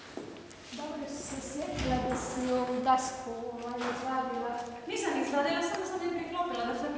Jurandvor, island Krk, Croatia, St.Lucy's church - neglected "sacred things"
walking towards and entering a small church where the "Bascanska ploca" was discovered(a pluteus with old slavic characters chiselled out in stone, crucial document of Croatian history);since 1100 till 1850 it lay forgotten on the floor;in the decade of strong patriotic pathos (1990-ties) the church was full of moist, scorpions could be seen around; commentaries of 2 women who opened the church for us are related to that subject
20 June 1997, 11:00